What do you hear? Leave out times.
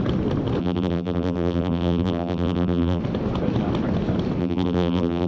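Ambience of a busy pedestrian street.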